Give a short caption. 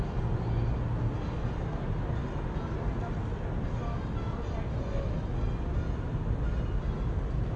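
Steady background noise with a low rumble and indistinct voices.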